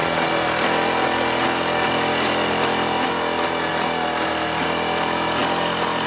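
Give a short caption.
Engine of an LS3 legged robot running, a steady, loud drone whose pitch drifts slightly up and down as the robot walks.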